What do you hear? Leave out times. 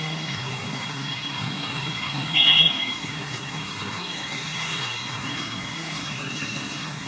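JCB 3DX Eco backhoe loader's diesel engine running steadily while its backhoe arm digs and swings wet earth.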